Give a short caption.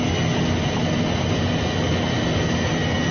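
850 mm six-colour flexo printing machine running at speed, the paper web feeding over its rollers: a steady mechanical drone with constant high whines over a low hum.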